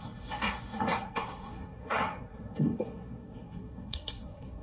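A few irregular sharp clicks and soft knocks over a quiet room, the two loudest a little past two seconds in and under a second later.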